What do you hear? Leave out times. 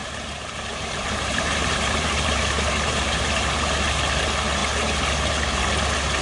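Stream water running and splashing over and between the boulders of a small rock weir, a steady rushing with a low rumble underneath.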